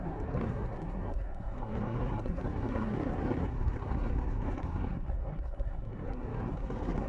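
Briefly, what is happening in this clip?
Harley-Davidson Sportster 883's air-cooled Evolution V-twin running under way, heard through a tapered muffler with its baffle fitted.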